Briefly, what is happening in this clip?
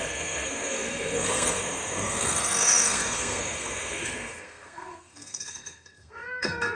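Electric hand mixer running steadily, its beaters whirring through cream cheese and whipped cream in a glass bowl.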